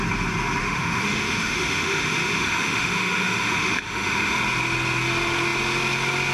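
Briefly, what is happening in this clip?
Street stock race car's engine heard from inside its cabin, running hard on a dirt oval, its pitch rising and falling again and again as the driver accelerates and lifts off.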